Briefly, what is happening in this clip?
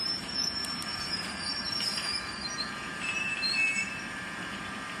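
London Underground Piccadilly line 1973 Tube Stock trains on the move.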